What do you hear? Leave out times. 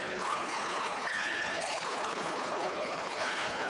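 Badminton rally: sharp racket strikes on the shuttlecock and court shoes squeaking on the court mat in short squeals at changing pitches, over the steady hubbub of a busy sports hall.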